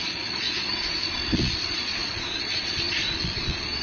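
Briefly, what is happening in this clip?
Small electric motor of a radio-controlled toy whining, its pitch rising and falling over and over as the throttle is worked.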